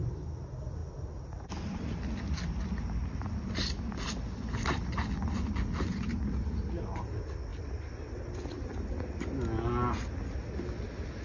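An animal call: one drawn-out call that bends in pitch, about nine seconds in, over a steady low rumble and a few sharp clicks.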